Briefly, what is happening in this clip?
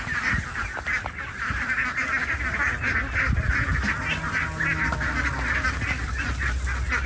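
A large flock of Jinding laying ducks quacking together, a dense chatter of many overlapping calls.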